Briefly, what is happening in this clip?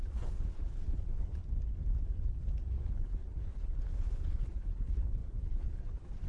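Wind buffeting the GoPro's microphone on a heeling sailboat: a steady, heavy low rumble.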